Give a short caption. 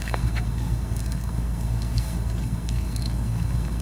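A cat chewing and licking egg white, faint scattered small clicks, over a steady low hum.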